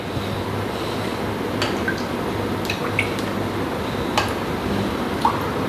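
Water being poured into a bowl for a dipping sauce, a steady run of liquid with a few small clicks and knocks from the bowl and utensils.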